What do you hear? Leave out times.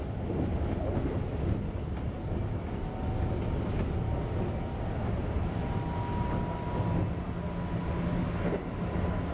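Running sound heard inside a Keikyu 1500-series electric train car.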